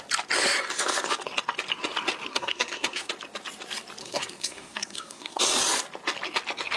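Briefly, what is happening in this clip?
A person slurping instant ramen noodles.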